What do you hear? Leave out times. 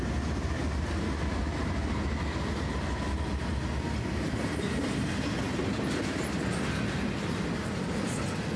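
Horn of a Norfolk Southern GE diesel locomotive sounding for a grade crossing.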